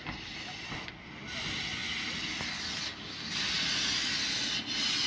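Hiss of vapour jetting from beneath a small diesel shunting locomotive as it creeps forward, growing louder, with brief breaks every second or two over a low rumble.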